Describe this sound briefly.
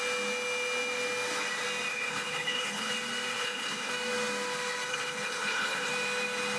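Router spindle of a Sienci Mill One desktop CNC mill running at 30,000 rpm, a steady high whine, as a 1/8-inch single-flute endmill cuts aluminium with water as coolant. Beneath it a fainter lower hum swoops up and down again and again as the stepper-driven axes trace curves.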